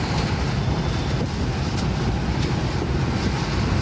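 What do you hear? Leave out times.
Steady road and wind noise inside a Tata car's cabin cruising at highway speed: tyres rumbling on the asphalt under a constant rush of air.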